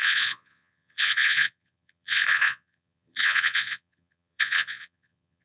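Blackwing Two-Step Long Point Sharpener's blade shaving a Blackwing 602 pencil as it is twisted by hand: five short scraping rasps, about one a second, one for each turn of the pencil.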